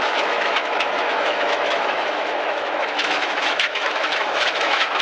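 Rally car driven hard on a gravel stage, heard from inside the cabin: a steady rush of engine and tyres on gravel, with many small ticks of loose stones striking the car's underside.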